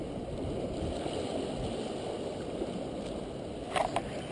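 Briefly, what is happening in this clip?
Wind buffeting the microphone over waves washing against the rocks.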